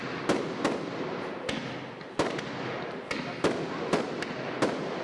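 Fireworks display: aerial shells bursting in quick succession, sharp bangs coming about one or two a second over continuous background noise.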